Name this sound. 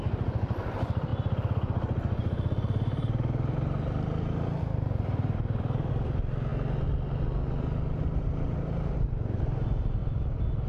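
motorcycle engine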